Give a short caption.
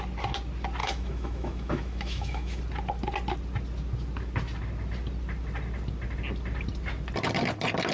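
Kitchen handling sounds: scattered light clicks and taps of a bottle and a ceramic bowl on a counter over a low steady hum.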